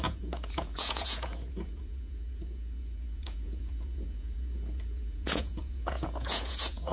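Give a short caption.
Desoldering tool working on the solder joints of a chip's pins on an amplifier circuit board.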